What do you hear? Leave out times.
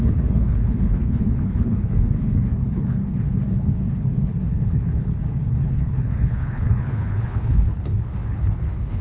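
Car cabin sound while driving: a steady low rumble of engine and tyres that slowly fades as the car slows.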